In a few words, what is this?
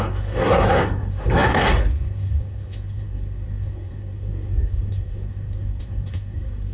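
watch bracelet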